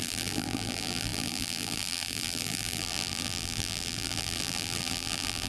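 Heavy monsoon rain and strong gusting wind: a steady rushing hiss, with low wind rumble buffeting the microphone.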